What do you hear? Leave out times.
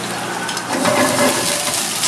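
Sliced garlic sizzling in oil in a frying pan over a gas flame, stirred with wooden chopsticks that click against the pan now and then.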